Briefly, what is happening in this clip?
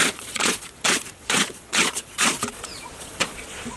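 Knife chopping watermelon flesh in a steel pot.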